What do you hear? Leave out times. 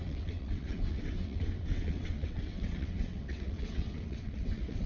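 A loaded freight train's cars rolling past at close range: a steady rumble with the wheels clacking over the rail joints.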